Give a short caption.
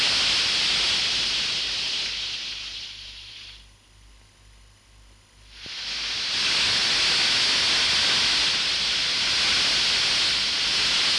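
Gas torch hissing steadily as its flame is played over a sculpture's surface.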